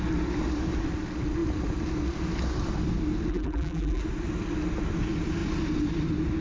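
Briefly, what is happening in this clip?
Motorcycle on the move, its engine note held steady over a heavy low rumble.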